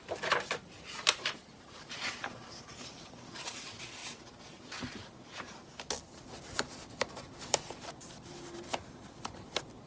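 Paper pages of a notebook being turned and handled: faint rustles and a scattered string of short, light clicks and taps.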